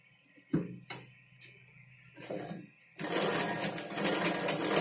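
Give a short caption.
Black domestic straight-stitch sewing machine stitching through cloth and a paper pattern.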